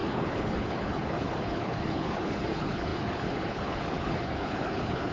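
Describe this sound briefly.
Jet engines of a Boeing 747 airliner running steadily: a loud, even rush with a faint steady whine underneath.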